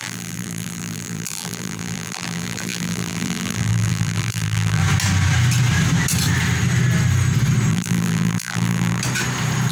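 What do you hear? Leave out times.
Spatula stirring and scraping meat and vegetables in a wok, with repeated clanks against the pan and a light sizzle.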